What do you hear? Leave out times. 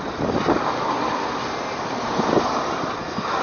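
Heavy truck's diesel engine running as the tractor unit slowly pulls a loaded lowboy trailer.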